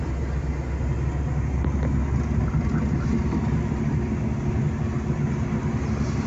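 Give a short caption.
Inside a moving car: a steady low rumble of engine and road noise, with a few faint clicks.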